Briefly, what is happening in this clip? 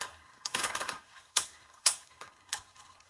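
Beyblade Burst tops, Cho-Z Achilles against Dead Phoenix, spinning and clashing in a plastic stadium.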